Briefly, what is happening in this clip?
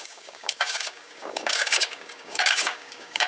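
Metal scraper scraping rust flakes and debris off the rusted sheet-metal bottom of a gas grill in quick, irregular strokes.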